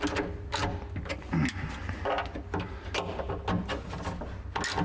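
Hand ratchet clicking in short irregular runs as the bolts holding a jet ski's pump midshaft housing are checked for tightness. A steady low hum runs underneath.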